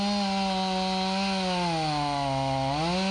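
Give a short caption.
Chainsaw revved in several short throttle blips.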